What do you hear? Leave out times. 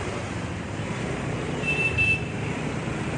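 Steady city traffic noise heard from a moving motorbike: engines, tyres and wind from the surrounding cars and scooters.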